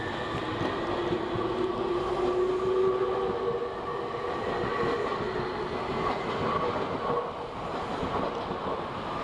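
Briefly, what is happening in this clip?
Tobu 30000 series electric train pulling away from a platform, its traction motors' inverter whine rising in pitch in several tones as it speeds up, over growing rumble and wheel noise.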